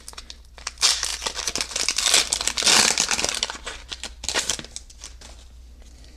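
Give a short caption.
A Pokémon booster pack's plastic foil wrapper being torn open by hand.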